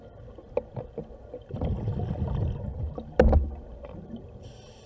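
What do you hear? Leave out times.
Scuba diver breathing through a regulator underwater.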